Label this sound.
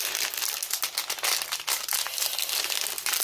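plastic packaging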